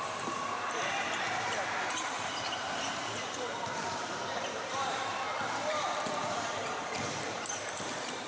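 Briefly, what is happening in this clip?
Table tennis balls clicking off rackets and tables in a rally, with more ball clicks from neighbouring tables, over indistinct background chatter in a large hall.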